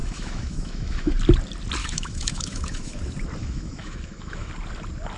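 Wind rumbling on the microphone, with a sharp knock just under one and a half seconds in and a few brief noisy sounds after it.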